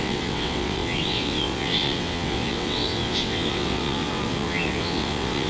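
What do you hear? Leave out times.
Wild birds chirping, with many short high calls scattered through, over a steady low background noise.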